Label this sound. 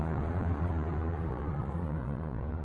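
ambient noise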